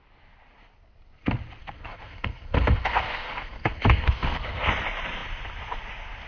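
Skis knocking and scraping against a plastic rail, with several sharp knocks in the first few seconds, then a steady hiss of skis sliding over snow.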